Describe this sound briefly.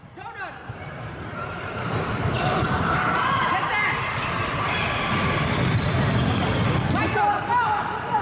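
A basketball bouncing on a hardwood gym floor during youth game play, with children's and spectators' voices echoing in the hall.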